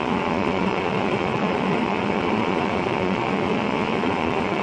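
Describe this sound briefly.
Steady running noise inside an electric passenger train's driver's cab at speed: a continuous rumble and hiss with a steady low hum underneath, unchanging throughout.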